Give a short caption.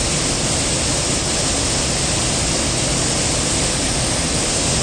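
Steady rush of fast-flowing water, a mountain river or waterfall.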